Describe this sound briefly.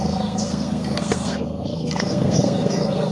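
Airbus H225M Super Cougar twin-turbine helicopter flying overhead at a distance, a steady low drone of rotor and turbines.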